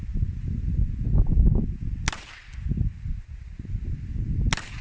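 Two shots from a Colt Police Positive revolver in .38 S&W, fired double action about two and a half seconds apart, each with a short ringing tail. Heavy wind rumbles on the microphone throughout.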